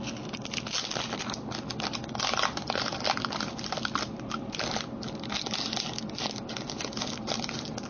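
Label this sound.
foil wrapper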